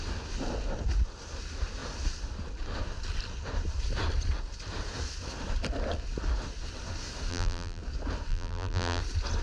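Wind buffeting an action camera's microphone in uneven gusts, over the rushing hiss of whitewater foam and spray as a surfboard rides through broken surf.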